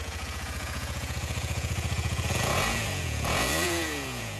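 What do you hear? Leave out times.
KTM 250 Adventure's 248 cc single-cylinder engine idling, heard at its silencer.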